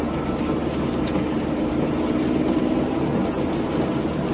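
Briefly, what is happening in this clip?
Car driving on a wet road, heard from inside the cabin: steady engine and tyre noise.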